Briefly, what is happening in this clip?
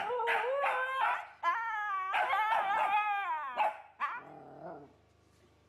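Siberian husky 'talking'.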